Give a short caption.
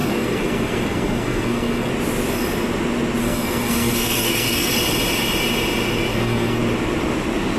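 Meitetsu 6000 series electric train standing at the platform with its doors shut, its equipment giving a steady hum.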